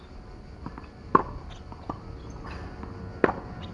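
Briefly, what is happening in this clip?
Tennis balls struck by racquets in a groundstroke rally.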